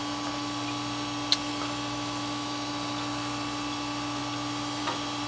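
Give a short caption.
Dell OptiPlex GX110 desktop computer running while it boots: a steady hum with a couple of faint ticks.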